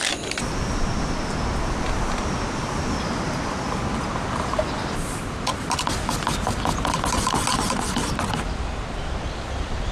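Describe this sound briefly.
Instant cup soup being made in a metal camping mug: a foil packet rustles as the powder is shaken in, with liquid pouring and light clinks against the mug.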